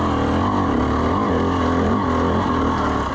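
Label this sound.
dirt bike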